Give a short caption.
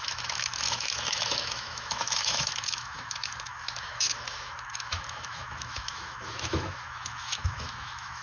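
Foil wrapper of a Pokémon trading-card booster pack being picked at and twisted with the fingers, giving many small, sharp crinkles and crackles as someone struggles to tear it open.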